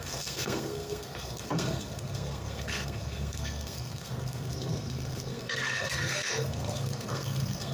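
Metal tongs clinking against a wire grill grate: a few separate clinks, then a louder metallic clatter lasting under a second about five and a half seconds in.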